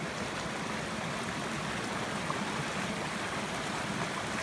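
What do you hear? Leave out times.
Small mountain creek rushing steadily over rocks and a little cascade, a continuous even rush of water.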